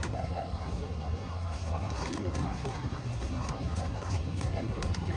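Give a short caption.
Busy street-stall ambience: people talking in the background over a steady low rumble of street traffic, with a few sharp clinks of china plates and metal spoons being handled.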